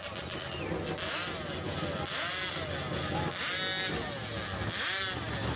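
Engine of a tractor-tire mud truck running as it drives slowly, revved in about four short blips roughly a second and a half apart, each rising and falling in pitch.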